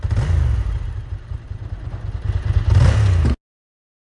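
Motor vehicle engine running and revving, growing louder toward about three seconds in, then cutting off suddenly.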